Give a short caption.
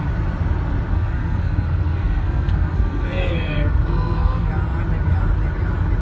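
Steady low road and wind rumble inside a car cabin at highway speed, about 135 km/h, with a man's voice speaking in short snatches over it.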